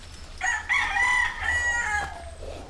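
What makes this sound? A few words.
rooster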